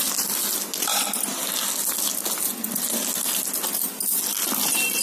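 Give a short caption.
A hand mixing and squeezing coarse ground lentil batter in a steel bowl, with scattered soft clicks and clinks from glass bangles knocking on the bowl.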